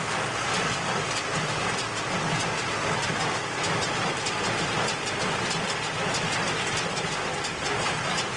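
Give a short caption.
Tractor engine running steadily while driving a small square baler, with the baler's rapid mechanical clatter as it picks up and presses rice straw.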